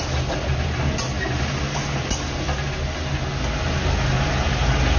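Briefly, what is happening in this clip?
Metal spatula stirring ash gourd and potatoes in a metal kadai, scraping and clicking against the pan over a steady sizzle.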